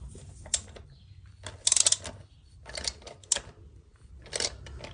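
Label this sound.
oil filter wrench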